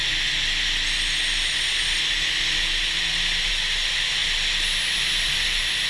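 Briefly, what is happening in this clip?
Car driving at speed on a winding road, heard from a camera mounted on its bonnet: a steady rush of wind over the microphone with the engine's drone beneath.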